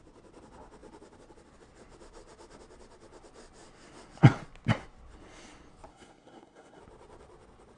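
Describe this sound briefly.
Pencil shading on sketchbook paper: a faint, continuous soft scratching as the lead is rubbed back and forth to build up a shadow.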